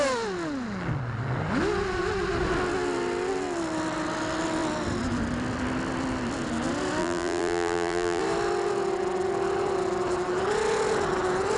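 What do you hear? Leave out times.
FPV drone's electric motors whining, heard close from the onboard camera.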